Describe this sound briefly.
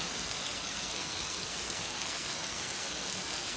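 Heavy rain falling steadily on a pond and the leaves around it.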